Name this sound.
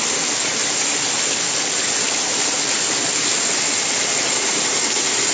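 waterfall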